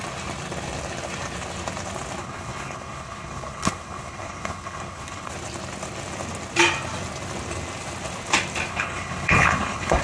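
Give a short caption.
Masala sizzling faintly and steadily in a pan.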